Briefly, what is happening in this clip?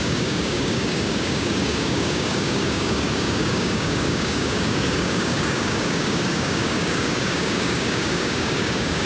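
Steady rush of waves breaking on a beach.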